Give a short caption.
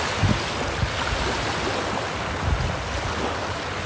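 Small waves washing up on a flat sandy beach, a steady surf hiss. Wind knocks on the microphone now and then in short low thumps.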